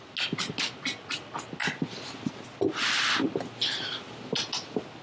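Quick, repeated kissing smacks of lips on a small dog, about four a second, then a short breathy rush of air about three seconds in and a few more smacks near the end.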